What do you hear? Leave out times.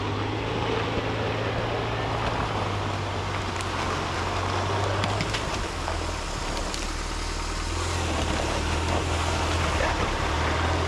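Daihatsu Rocky off-roader's engine working through mud and water.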